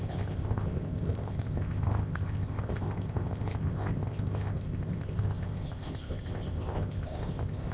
Langer See, river Dahme, near Grünau, Berlin - river side ambience
forest at lake Langer See, waves lapping gently at the bank, distant drone of a boat
(SD702, NT1A)
Berlin, Germany, 30 March